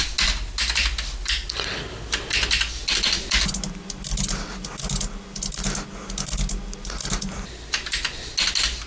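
Computer keyboard keys being pressed in irregular quick runs of clicks: Enter and Delete keystrokes as lines of code are broken up and edited.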